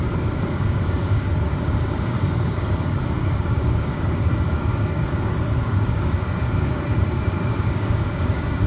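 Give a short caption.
Bison Airlighter 420 fire starter locked on, its butane torch and built-in air blower driving a jet of flame and air into a burning log fire.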